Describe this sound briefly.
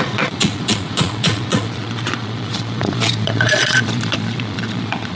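Quick, irregular light taps of a small hammer on paper held over the metal intake flange of a 420cc Predator engine, cutting out a paper gasket by tapping its outline against the flange edge.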